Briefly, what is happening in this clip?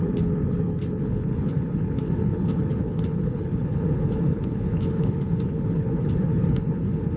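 Steady engine and airflow noise inside the cabin of an Airbus A321-231 on descent towards landing, from a window seat beside its IAE V2500 engine.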